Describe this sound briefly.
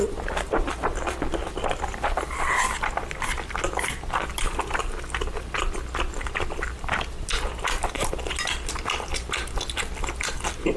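Close-miked eating of spicy stir-fried glass noodles with bean sprouts: steady wet chewing and crunching with many small mouth clicks.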